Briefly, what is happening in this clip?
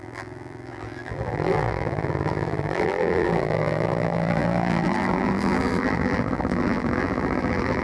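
Off-road dirt bike engine.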